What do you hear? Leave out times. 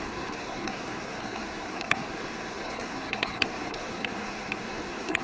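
Ultrasonic mist maker running submerged in a bucket of water.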